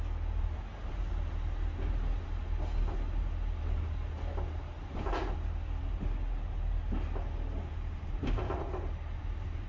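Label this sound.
diesel train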